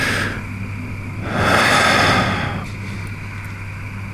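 A man breathing close to the microphone: an inhale trailing off about half a second in, then a slow, audible sigh out that swells and fades around two seconds in. A faint steady low hum sits underneath.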